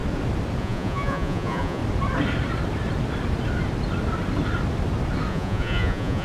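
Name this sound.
animal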